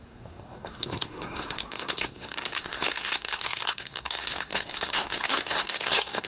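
A trading-card pack wrapper being torn open and crinkled by hand. It starts about half a second in and grows into dense crackling.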